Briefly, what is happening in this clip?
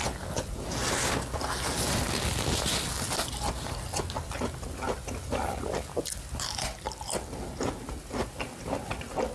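Close-miked biting and chewing of crisp raw fruit for rujak: wet crunching and mouth sounds, with a few sharper, louder crunches.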